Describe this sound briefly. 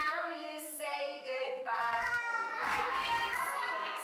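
A group of young children singing together.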